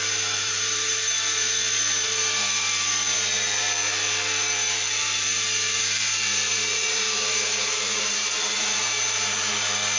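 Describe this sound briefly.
Align T-Rex 250 micro electric RC helicopter flying: a steady, high-pitched whine from its electric motor and gears, with the whirr of the rotor.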